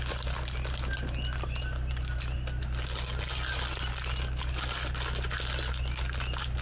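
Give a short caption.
Thin plastic toy bag crinkling and crackling in irregular bursts as it is handled and pulled open by hand, over a steady low hum.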